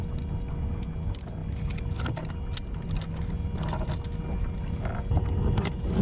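Wind buffeting the microphone and water moving against a kayak hull make a steady low rumble. Scattered sharp clicks and knocks come from handling the fish and rig on deck, with a louder bump about six seconds in.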